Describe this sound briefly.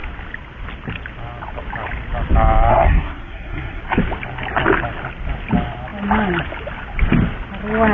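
Cast net being hauled up out of the river beside a small wooden boat, with low knocks from the boat now and then.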